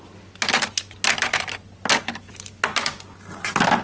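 Plastic eye pencils and mascara tubes clicking and clattering as they are dropped into a clear acrylic drawer organiser: a string of short, light clacks, several in quick succession.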